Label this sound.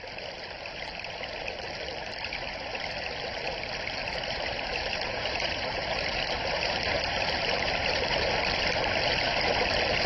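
water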